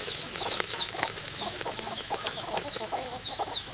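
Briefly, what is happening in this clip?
Chickens clucking, with runs of quick high chirps, over a steady hiss from beef sizzling on a wire grill over charcoal.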